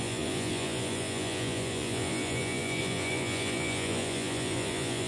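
Steady, loud din of running factory machinery around a large mold press, unbroken and without knocks, with a faint high whistle about two seconds in that lasts under two seconds.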